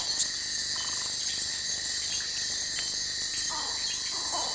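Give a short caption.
Amazon rainforest ambience: a steady high insect drone.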